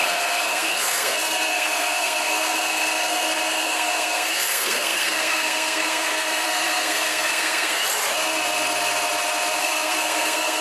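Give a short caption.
Milwaukee M18 battery drain snake running, spinning its 7/8-inch cable down a clogged floor drain to clear a sewage blockage.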